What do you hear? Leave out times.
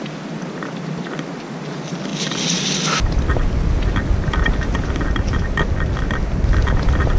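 Tall reeds rustling in the wind, in short hissy bursts.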